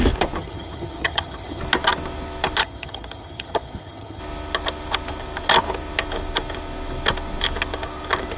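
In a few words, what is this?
USB flash drive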